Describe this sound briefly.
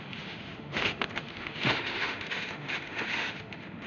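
Plastic wrapping and packaging crinkling and rustling as hands unwrap a wallet from its pouch.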